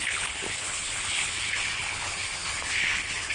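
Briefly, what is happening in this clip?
Caulking gun squeezed to run silicone sealant into a tile corner, its trigger and plunger giving scattered sharp clicks over a steady hiss.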